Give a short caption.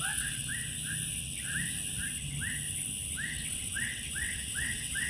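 Outdoor dusk chorus.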